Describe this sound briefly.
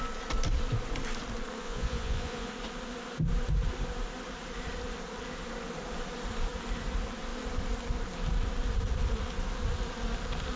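Honeybee colony humming steadily as the hive is opened.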